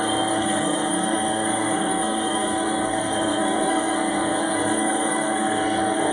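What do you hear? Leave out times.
A UH-1 Huey helicopter in steady flight, heard from aboard: its turboshaft engine and two-bladed rotor make a constant loud drone with several unchanging tones, low and high.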